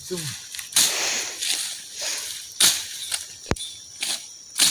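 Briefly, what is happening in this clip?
Machete chopping through weeds and brush to clear overgrown ground.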